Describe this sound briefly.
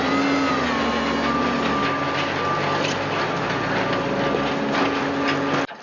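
Forklift running in a steady industrial machinery din as it sets a shrink-wrapped pallet of boxes onto a baler's feed conveyor, with a few sharp knocks of the load.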